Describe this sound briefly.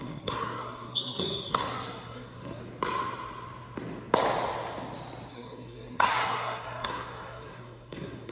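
Pickleball doubles rally.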